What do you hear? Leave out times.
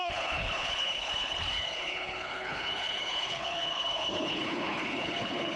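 Indoor basketball game sound: steady crowd noise and voices in the gym, with sneakers squeaking on the hardwood floor in quick bursts and the ball bouncing.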